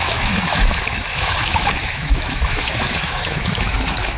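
Steady outdoor hiss of wind and choppy reservoir water against the shore, with two short low thumps about one and two seconds in.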